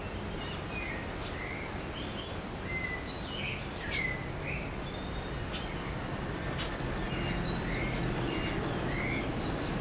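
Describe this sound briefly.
Birds chirping in a dawn chorus: a dense, continuous run of short, high-pitched chirps and calls.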